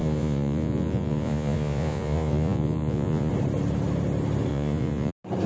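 Patrol boat's engine running at speed, a steady low drone, with water rushing along the hull. The sound cuts out for an instant near the end.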